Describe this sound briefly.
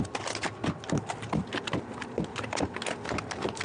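Plastic-wrapped spools of 3D-printer filament being slid onto wooden dowel rods: crinkling plastic wrap and a quick, irregular run of clacks and taps as the spools knock against the rods and each other.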